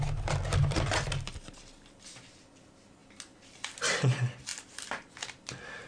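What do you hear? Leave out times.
Trading cards and their packaging handled close to the microphone.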